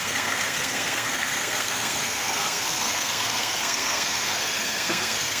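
Floodwater running into an open concrete street-drainage manhole, a steady rush of water.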